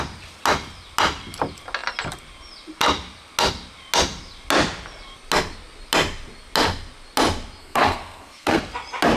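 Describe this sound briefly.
Handsaw cutting through a wooden plank in quick back-and-forth strokes.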